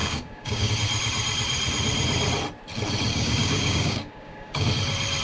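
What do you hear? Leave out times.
Hand-held metal-cutting bit turning down a cast iron tool-rest post on a woodturning lathe: a loud grinding cut with a high ringing tone and a fast low chatter from the out-of-round interrupted cut.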